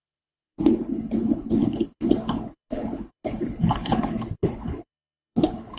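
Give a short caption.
Computer keyboard keys and mouse buttons clicking in a run of short bursts, with dead silence between the bursts.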